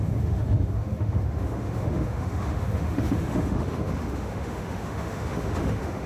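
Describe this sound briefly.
Steady running rumble of a narrow-gauge Ffestiniog Railway train in motion.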